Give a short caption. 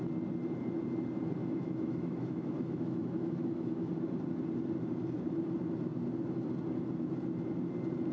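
Steady cabin drone of a Boeing 767-400ER climbing, heard inside the cabin at a window seat: engine and airflow noise from its General Electric CF6-80C2 turbofans.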